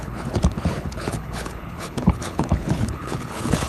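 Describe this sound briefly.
Metal parts of a taken-apart compressor being handled.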